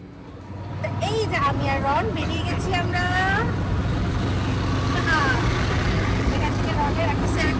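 Auto-rickshaw running under way, heard from the passenger seat: a steady low engine hum with road rumble that sets in about a second in. A woman's voice speaks over it in the first half and again briefly later.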